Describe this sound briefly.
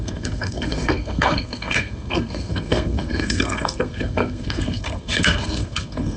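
Close-miked chewing of mouthfuls of rice and beef rendang eaten by hand, with a steady run of sharp wet mouth clicks and a few louder bursts.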